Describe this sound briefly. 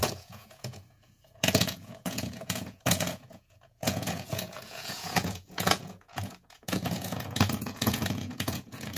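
Sharpie markers being pulled out of a clear plastic packaging tray and clattering onto a wooden tabletop, with the plastic tray rattling as it is handled: a run of irregular clicks and knocks.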